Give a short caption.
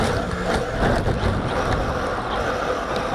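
Onboard sound of a radio-controlled car driving over icy, snow-covered pavement: continuous drivetrain and chassis noise with the tyres running over snow and ice, and a few sharp knocks from bumps.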